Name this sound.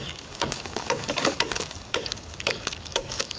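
knife chopping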